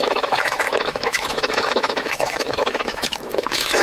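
Close-miked chewing of spicy seafood boil: a steady run of quick, irregular wet smacks and mouth clicks.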